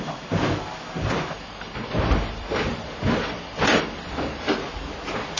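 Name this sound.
letterbox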